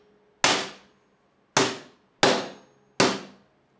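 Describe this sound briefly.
A hammer striking the keys of an Olivetti Lettera 25 typewriter.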